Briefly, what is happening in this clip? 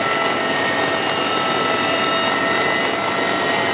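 CH-53E Super Stallion heavy helicopter running: a loud steady rotor and engine din with several steady high whining tones over it. The mix changes abruptly a few times.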